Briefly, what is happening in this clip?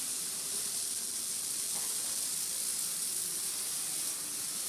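Robotic wire-feed (MIG) welding arc hissing steadily as the robot arm runs a weld on a steel frame.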